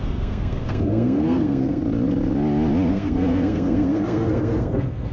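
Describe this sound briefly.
2017 KTM 250 XC-W single-cylinder two-stroke dirt bike engine, heard from on board while riding. The revs rise and fall over and over as the throttle is opened and chopped.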